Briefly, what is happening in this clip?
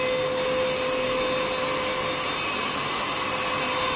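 UV Care v2.0 portable mattress vacuum cleaner running at its 8000 Pa suction setting while pressed onto a mattress: a steady motor hum with a high whine.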